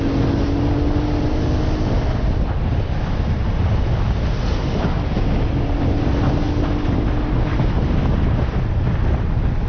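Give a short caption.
Heavy wind buffeting on the microphone of a moving motorcycle.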